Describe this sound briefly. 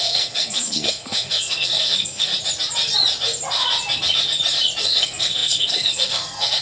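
Small birds chirping and twittering without a break, high and busy.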